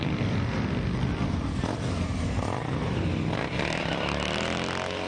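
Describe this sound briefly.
Several heavy touring motorcycles riding by and pulling away. Their engines run loud throughout.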